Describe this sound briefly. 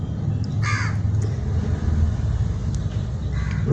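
A bird calling.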